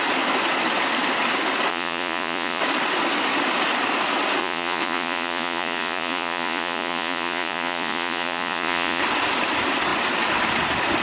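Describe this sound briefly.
Stream water rushing steadily over rocks, with a small cascade.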